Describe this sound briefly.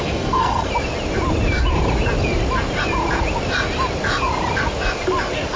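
Birds calling.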